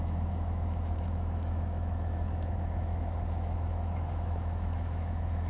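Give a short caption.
Engine idling steadily: an even low hum with no change in speed, with faint scattered ticks on top.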